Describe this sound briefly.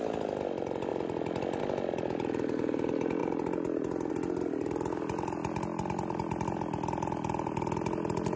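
Two-stroke chainsaw on an Alaskan chainsaw mill running under load as it rips a slab lengthwise off a pine log.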